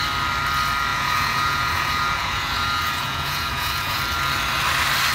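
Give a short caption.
Phisco RMS8112 rotary electric shaver with three double-track heads running at a steady, quiet high hum, its heads working through foam and stubble on the face.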